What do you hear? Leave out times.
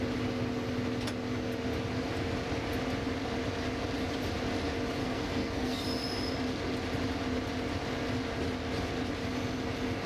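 Sulzer diesel engine of an LDE2100 (060-DA) diesel-electric locomotive under way, heard from inside the cab: a loud, steady drone with a constant hum, over the rumble of the wheels on the track.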